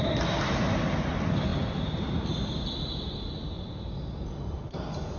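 Basketball game in play: the ball bouncing on the court amid steady court noise.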